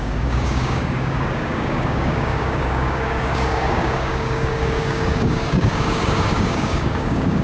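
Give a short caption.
Road traffic passing.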